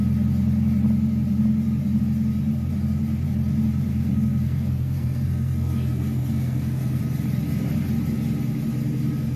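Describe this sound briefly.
Engine of a square-body Chevrolet Silverado dually pickup idling steadily, with no revving.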